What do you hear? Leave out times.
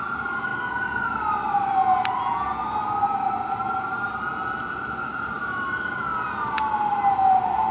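Fire truck sirens wailing, two overlapping rise-and-fall wails out of step with each other.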